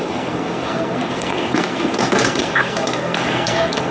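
A quick run of sharp clicks and knocks about two seconds in, with the loudest near the middle: handling noise from the phone and small plastic toys being moved.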